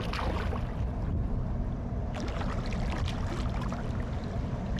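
Pool water splashing and sloshing as a swimmer strokes through it, with a steady low rumble underneath. The splashes come in short clusters, busiest in the middle.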